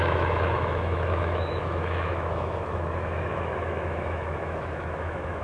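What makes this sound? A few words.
propeller aircraft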